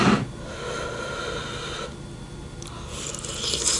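Close eating sounds: a person slurping and eating stew from a wooden spoon. There is a short, loud, noisy slurp right at the start, quieter sounds after it, and a soft hissing slurp near the end.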